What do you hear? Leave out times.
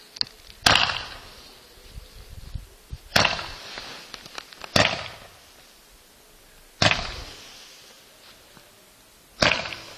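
Roman candle firing its shots one at a time.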